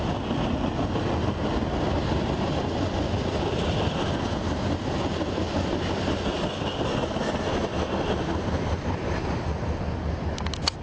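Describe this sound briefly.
Freight cars, covered hoppers and boxcars, rolling past close by: a steady, loud rumble and rattle of steel wheels on rail.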